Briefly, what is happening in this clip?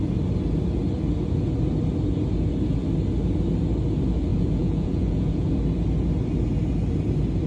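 Airplane cabin noise in flight: a steady, loud rumble of engines and rushing air, even throughout with no changes.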